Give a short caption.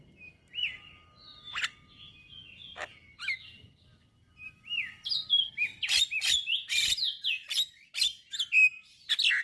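Male Javan myna singing a varied string of whistles, chirps and fast clicking rattles.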